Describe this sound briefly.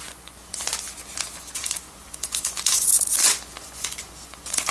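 A Pokémon card booster pack wrapper crinkling in the hands and being torn open by hand, in repeated bursts of crinkle and rip with quieter handling between.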